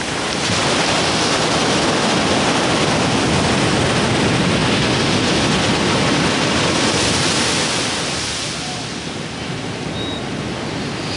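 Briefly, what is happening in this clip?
Small waves breaking and washing up a sandy beach, the surf swelling and ebbing in several surges.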